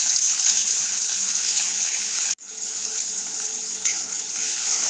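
Freshly added chopped onions sizzling as they fry in hot oil in a kadai. The sizzle drops out for an instant about halfway through, then carries on a little quieter.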